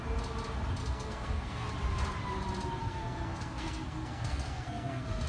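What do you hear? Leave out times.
Inside a 2018 New Flyer XT60 articulated trolleybus with Vossloh Kiepe electric drive.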